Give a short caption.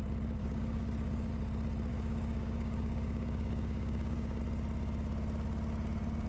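Harley-Davidson Heritage Classic 114's Milwaukee-Eight V-twin running through a Rinehart exhaust while riding, a loud low beat.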